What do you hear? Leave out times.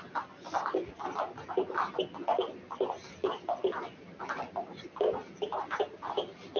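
Jump ropes slapping the foam floor mats and feet landing as two people skip rope.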